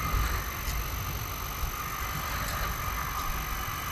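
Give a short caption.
Wind buffeting an action camera's microphone, an uneven gusty rumble with a faint steady hiss above it.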